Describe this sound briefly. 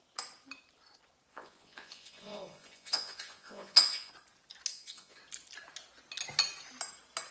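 Spoons clinking against ceramic bowls and a clay pot during a meal: many short, sharp, ringing clinks scattered irregularly throughout, with a little quiet talk in places.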